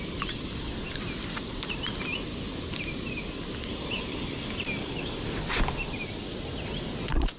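Open-air river ambience: a steady low rumble with faint, short bird chirps and a few light clicks. About seven seconds in, a sharp knock as the spinning reel is handled right against the microphone.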